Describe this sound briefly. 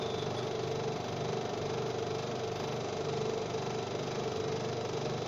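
3 hp three-phase electric hoist motor of a 300 kg mini 'monkey' crane running steadily, winding in its wire rope to lift a loaded wheelbarrow. It holds a constant tone with a pulsing lower hum.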